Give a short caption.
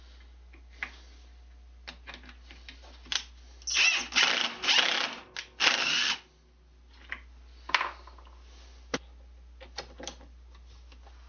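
DeWalt cordless drill boring pilot holes into a wooden block for lag screws.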